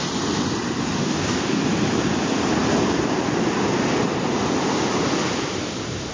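Ocean surf breaking and washing up a sandy beach, a steady wash of wave noise.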